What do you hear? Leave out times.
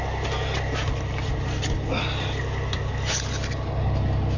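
Mack truck's diesel engine idling steadily.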